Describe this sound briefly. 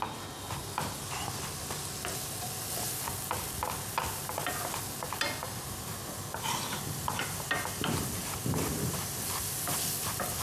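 Kitchen knife dicing tomatoes on a wooden cutting board: irregular taps of the blade against the board.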